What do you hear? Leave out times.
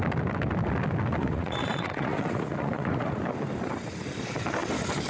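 Wind buffeting the microphone over a steady low rumble.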